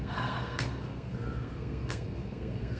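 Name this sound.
breathing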